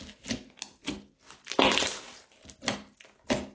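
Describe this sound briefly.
Hands kneading, stretching and folding crunchy slime studded with small beads.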